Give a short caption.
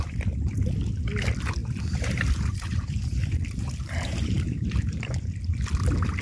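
Wind buffeting the microphone.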